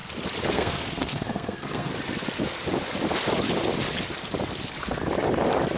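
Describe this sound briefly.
Water splashing and churning as a hooked shark thrashes at the surface beside the boat, in several loud surges, with wind rushing on the microphone.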